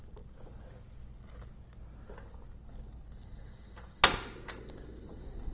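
Silicone spatula slowly stirring a thickening cream sauce in a skillet: faint stirring over a low steady hum, with one sharp knock about three and a half seconds in, the loudest sound.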